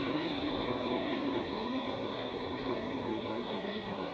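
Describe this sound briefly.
Cabin sound of a ZiU-682G trolleybus on the move.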